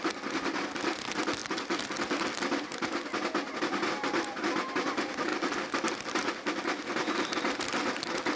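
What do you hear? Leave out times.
Samba bateria (percussion band) playing a steady, dense groove of rapid drum and rattle hits with no letup.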